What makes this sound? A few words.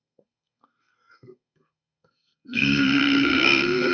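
belch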